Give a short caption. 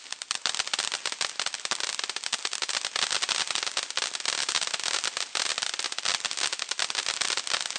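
Dominator Eco 'Diamonds & Emeralds' fountain firework burning: a dense, continuous crackle of sparks over a steady hiss.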